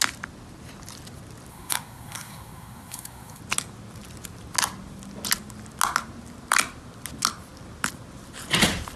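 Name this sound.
slime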